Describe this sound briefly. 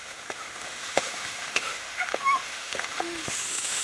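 Locusts sizzling as they are stir-fried in oil in a metal kadai, a spatula scraping and clicking against the pan.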